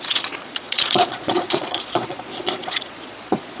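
Small plastic parts of a Transformers Generations Scoop action figure clicking and rattling as it is handled and transformed: a run of small, irregular clicks that is busiest about a second in, with a few single clicks after.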